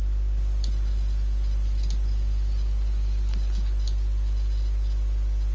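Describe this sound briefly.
Steady low electrical hum with its overtones, with a few faint computer mouse clicks scattered through it.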